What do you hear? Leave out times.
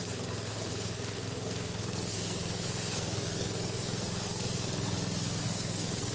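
Small boat's engine running steadily under way.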